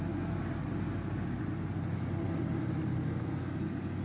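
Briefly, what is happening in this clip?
Mengele SF 5600 self-propelled forage harvester chopping oat silage under steady load: engine and cutterhead running with a constant drone and steady, slightly wavering tones, mixed with the Zetor tractor towing the loading wagon alongside.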